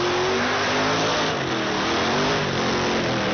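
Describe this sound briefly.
Supercharged 700-plus cubic inch Chevrolet big-block V8 in a Ford F100 held at high revs through a burnout, its note rising and falling over the hiss of the spinning rear tyres.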